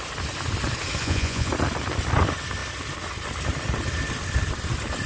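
Steady low rumble of vehicle engines and road noise while on the move in traffic.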